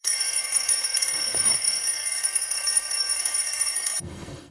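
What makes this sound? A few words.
alarm clock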